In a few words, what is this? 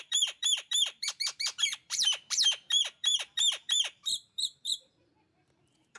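myna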